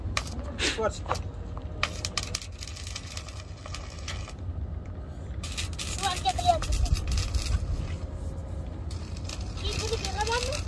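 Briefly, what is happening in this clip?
Voices talking intermittently over a steady low rumble of wind on the microphone, with a few sharp clicks and knocks.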